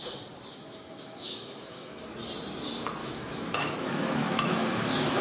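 A small bird chirping over and over, short falling chirps about once a second. Two sharp clinks of a metal spoon against a ceramic bowl come a little past the middle.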